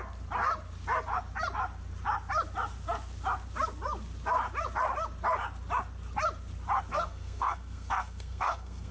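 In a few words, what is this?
dog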